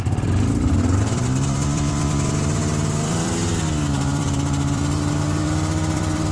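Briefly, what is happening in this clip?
2000 Polaris 700 snowmobile's two-stroke twin engine idling.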